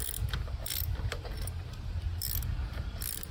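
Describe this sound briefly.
Socket ratchet wrench clicking as it is swung back and forth to tighten the 10 mm nuts holding a small engine's air cleaner base.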